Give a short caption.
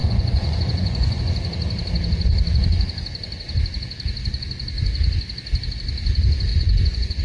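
A steady, high-pitched insect trill over a low, gusty rumble of wind on the microphone.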